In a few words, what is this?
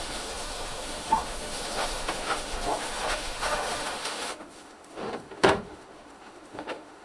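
water spray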